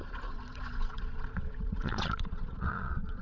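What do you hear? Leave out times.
Sea water sloshing and splashing around a camera held at the surface.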